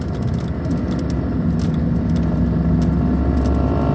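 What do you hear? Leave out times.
Caterpillar C13 diesel engine of an MCI D4500CL coach running under way.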